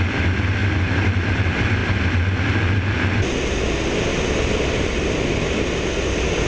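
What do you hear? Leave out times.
Helicopter in flight.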